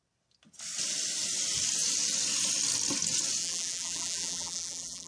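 Faucet running into a sink: the water comes on about a second in, runs steadily for about four seconds, and fades away near the end.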